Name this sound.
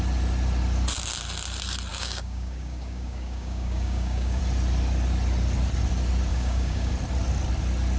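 arc welder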